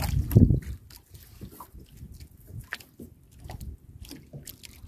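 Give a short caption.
Water sloshing and lapping against the hull of a small outrigger boat, with gusts of wind on the microphone that swell and fade.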